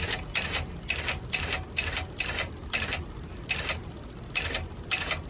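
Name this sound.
sewing machine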